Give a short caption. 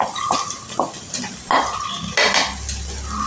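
A kitchen utensil scraping and knocking against a ceramic plate and the pan as chopped cooked pineapple is pushed off into the kadai.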